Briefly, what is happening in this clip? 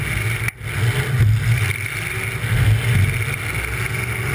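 Demolition derby car's engine running loud through open exhaust stacks sticking up out of the hood, revving up and down repeatedly as it manoeuvres, with other derby cars' engines running around it.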